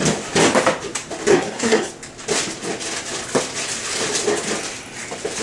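Babbling, coos and squeals from a baby and a toddler, made up of many short, irregular sounds with a sharp high squeal near the end.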